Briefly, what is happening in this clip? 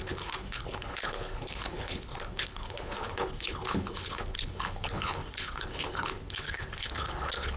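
Close-miked chewing and wet mouth sounds of a man eating rice and fried rohu fish curry by hand, with many sharp smacks and clicks.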